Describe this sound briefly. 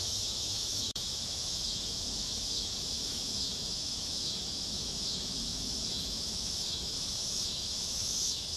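Chorus of night insects.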